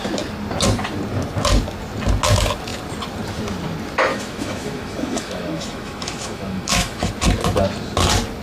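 A large kitchen knife chopping and cracking through a fish's head and striking a wooden cutting board: a series of sharp knocks at uneven intervals, about eight in all.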